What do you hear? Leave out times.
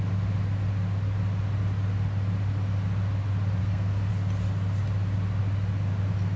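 A steady low hum with a fainter hum an octave above and a light even hiss, unchanging throughout: constant background noise in the recording.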